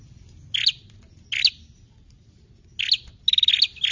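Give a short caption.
Caged female prenjak, a small tailorbird-like songbird, calling in bursts of rapid, high chirping notes. The notes come in short phrases with brief pauses between them.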